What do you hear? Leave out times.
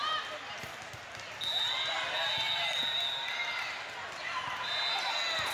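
Volleyball hall ambience: many overlapping voices of players and spectators, with sharp ball hits now and then and short high squeaks of shoes on the hardwood court.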